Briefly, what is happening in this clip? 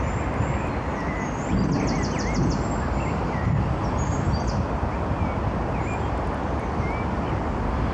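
Class 769 bi-mode multiple unit running on its diesel engines as it pulls away down the line. Its engine and wheel noise fades steadily into the distance. Birds chirp over it.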